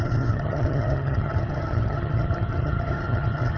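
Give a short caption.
Ford Mustang's engine heard from inside the cabin, running hard around a race circuit. Its pitch climbs in several long rises as it accelerates through the gears, over a steady low drone.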